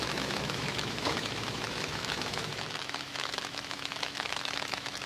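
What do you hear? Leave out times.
Heavy rain pattering steadily, dense with individual drop hits.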